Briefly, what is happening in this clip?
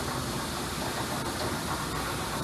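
Winona Van Norman 55RWB rotary table parts washer running a wash cycle: a steady hiss of spraying water with the even hum of the machine beneath.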